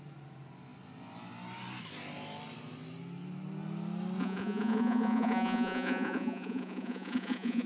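Sport motorcycle engines racing on a cone course. One bike's engine note dips, then climbs steadily under acceleration and is loudest about five and a half seconds in, before falling away. A second bike's engine is heard rising briefly around one and a half to two and a half seconds in.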